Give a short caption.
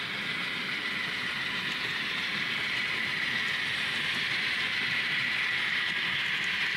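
N scale model container train running along the track.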